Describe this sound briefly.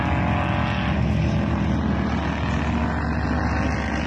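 Several race car engines running laps around a short oval in practice: a continuous engine drone that swells and fades as cars pass, with their pitch sweeping up and down.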